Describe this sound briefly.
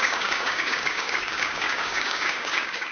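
Audience applauding.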